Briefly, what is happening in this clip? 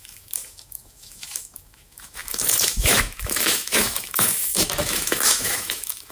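Homemade slime mixed with foam beads being squeezed, stretched and kneaded by hand.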